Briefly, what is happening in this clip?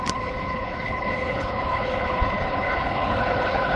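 An electric-locomotive-hauled passenger train approaching: a steady hum with several tones over a low rumble, growing steadily louder.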